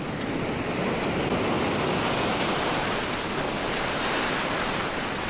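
Ocean surf breaking and washing up the beach, swelling to a peak about one and a half seconds in, with wind rumbling on the microphone.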